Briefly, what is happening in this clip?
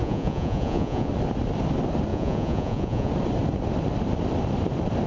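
Steady wind noise rushing over the camera microphone as a Honda VFR800X Crossrunner is ridden at road speed, with the bike's V4 engine running underneath.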